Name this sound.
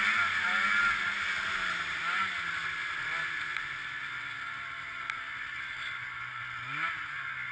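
snowmobile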